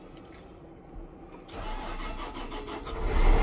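John Deere 9570RX tractor's 15-litre Cummins six-cylinder diesel, heard from inside the cab, cranking and catching about one and a half seconds in, then picking up with a deepening low rumble as it comes up to idle.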